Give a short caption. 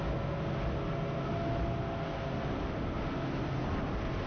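Motorboat running at speed: a steady engine drone under the rush of the churned wake and wind noise.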